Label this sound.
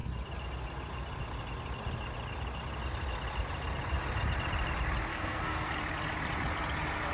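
truck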